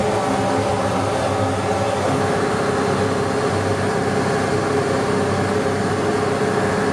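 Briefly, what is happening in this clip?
Vixen Aquablast wet-blasting cabinet running: a steady hiss of the air-driven water-and-abrasive jet blasting an aluminium Subaru EJ20 engine case, over a steady machine hum.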